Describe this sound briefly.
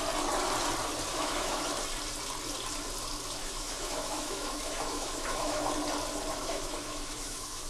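American Standard Madera-style flushometer toilet flushing.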